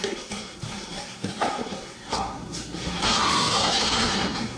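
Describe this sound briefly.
Upholstery fabric cover and an oriented strand board sofa panel being handled.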